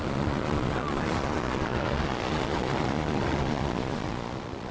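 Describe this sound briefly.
Ocean surf breaking and washing up the beach, swelling and easing, with wind on the microphone.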